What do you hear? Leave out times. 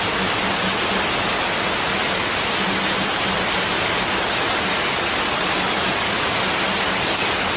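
Steady rain falling on a forest campsite, splashing into puddles and onto a tarp, as an even, unbroken hiss.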